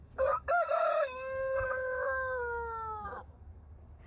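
A rooster crowing once: two short opening notes, then a long held final note that dips slightly in pitch as it ends, about three seconds in all.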